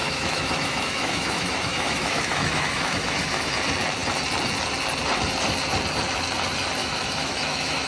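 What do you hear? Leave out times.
Heavy stone-crusher machinery running steadily: a continuous engine drone.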